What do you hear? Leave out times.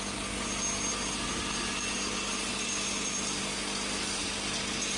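Vibratory bowl feeder running with a steady buzz as a compressor foot travels up its spiral track.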